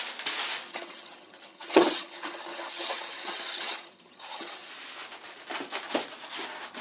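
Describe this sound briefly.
Plastic packaging rustling and a cardboard box being handled.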